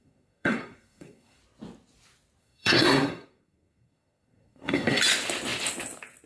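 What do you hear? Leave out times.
A plastic cutting board and knife knocking and scraping against a stainless steel bowl as chopped dark chocolate shavings are tipped and tapped into it.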